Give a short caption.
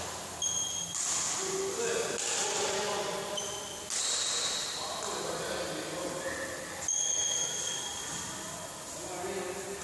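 A badminton rally.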